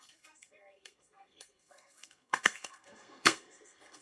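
Trading cards and their packaging being handled on a tabletop: a few sharp clicks and slaps in the second half, the loudest about three and a half seconds in, with rustling between them.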